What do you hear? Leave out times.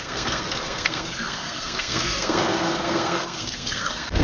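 Kitchen tap running into a stainless steel sink while hands are washed under it.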